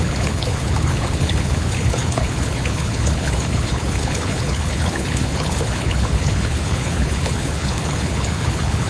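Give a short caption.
Koi-pond fountain water pouring steadily over a moss-covered stone rim in a continuous rush.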